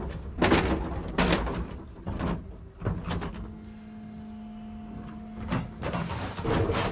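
Plastic two-wheeled wheelie bin rattling and thumping as it is rolled over pavement to a garbage truck's rear lifter. In a lull about midway, a steady hum comes through from the electric garbage truck's hydraulic pump, which is running with the power take-off engaged.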